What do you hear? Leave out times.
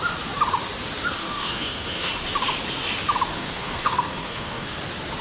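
Forest ambience.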